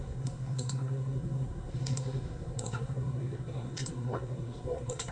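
A handful of faint, scattered clicks from a computer mouse and keys as a list is selected, copied and pasted, over a steady low electrical hum.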